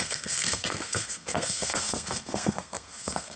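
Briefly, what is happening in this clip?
Cardboard packaging of a smartphone box being handled.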